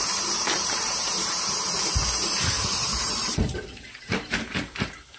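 Kitchen tap running into a stainless-steel sink, water splashing over hands and plastic wrap held under the stream. The tap is shut off about three and a half seconds in, and a few light knocks and clatters follow.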